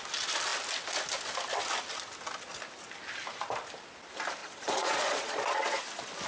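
Footsteps crunching through snow among brush and branches, with many light crackles. Two louder rustling crunches come about five seconds in.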